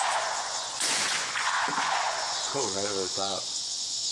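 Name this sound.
rifle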